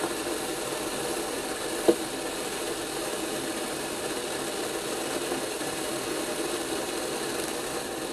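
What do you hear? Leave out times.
Stainless whistling kettle heating water over a gel-fuel camping stove: a steady low rushing of the water working up towards the boil, not yet whistling. A few sharp ticks break through it.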